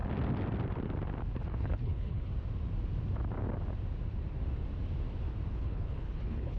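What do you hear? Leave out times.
Wind buffeting the camera microphone.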